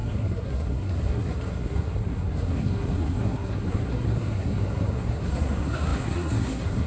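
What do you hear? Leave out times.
CSX intermodal freight train's double-stack container cars rolling past, a loud, steady rumble of wheels on rail.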